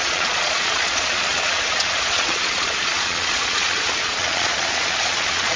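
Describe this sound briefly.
Water swirling and rushing steadily down a whirlpool vortex.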